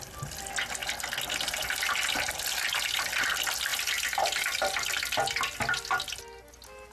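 Battered tiger puffer milt (shirako) tempura deep-frying in hot oil: a loud, dense crackling sizzle that dies away suddenly near the end, when the pieces are lifted out of the oil with a mesh strainer.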